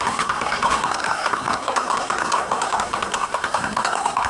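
Hooves of a Colombian paso horse on paving: a rapid, even clatter of hoofbeats, many per second, from the horse's quick, short-stepping paso gait.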